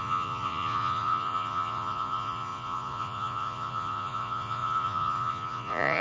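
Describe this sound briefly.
Fieldpiece refrigerant vacuum pump running steadily, a low hum under a steady high whine, as it begins evacuating a heat pump line set.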